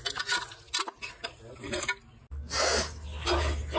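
A metal slotted spoon scrapes and clicks against an aluminium pot as marinated raw prawns are turned over and mixed. About two seconds in, the sound cuts to a steady low hum, followed at once by a loud, short rushing hiss.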